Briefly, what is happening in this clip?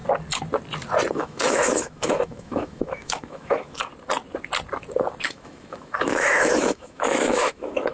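Close-miked biting and chewing of sauce-glazed skewered food: a dense run of wet mouth clicks and chews, louder several times.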